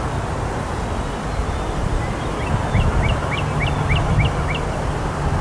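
A bird calling a quick run of about eight short chirps, about four a second, starting about two and a half seconds in, over a steady low rumble.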